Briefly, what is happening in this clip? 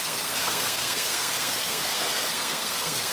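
Small hot-spring waterfall pouring down a rock face and splashing onto the rocks and a bather standing beneath it: a steady rushing splash.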